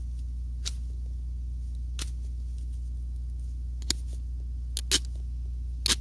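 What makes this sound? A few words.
wire coil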